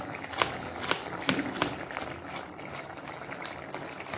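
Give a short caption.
Thick kidney-bean curry gravy bubbling at a boil in a kadai.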